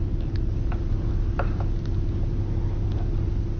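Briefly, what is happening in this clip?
Scattered light clicks and taps of metal parts as a hand wheel is turned onto a belt-grinder surface grinder attachment and the housing is handled, over a steady low hum.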